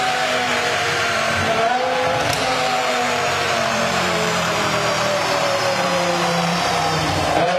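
BMW M5's V10 engine and exhaust running loud, its pitch easing slowly down with a short rise about one and a half seconds in. The sound cuts off abruptly near the end.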